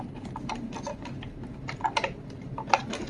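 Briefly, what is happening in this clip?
Irregular plastic clicks and taps of a Roomba's roller brush being handled and fitted into the cleaning head's brush compartment.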